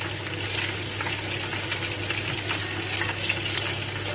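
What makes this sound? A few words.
background noise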